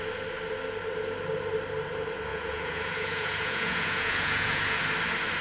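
Goa trance track intro without a beat: a steady, jet-like droning noise with a held low tone, and a hissing swell that builds about three and a half seconds in.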